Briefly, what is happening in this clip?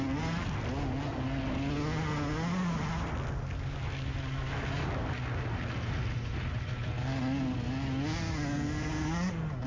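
Yamaha YZ125 two-stroke single-cylinder dirt bike engine being ridden hard, its pitch rising and falling continually as the throttle opens and closes.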